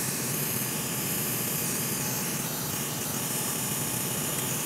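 Bench fume extractor fan running with a steady hiss; a lower hum gets a little louder near the end.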